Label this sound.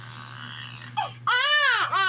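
baby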